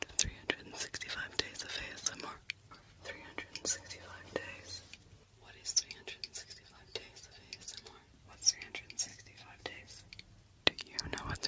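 A person whispering in phrases, close to the microphone, with many small sharp clicks among the words.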